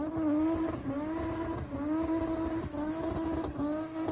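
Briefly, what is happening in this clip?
A car being spun on tarmac.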